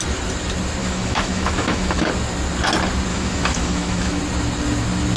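A few faint, scattered clicks and knocks over a low steady hum.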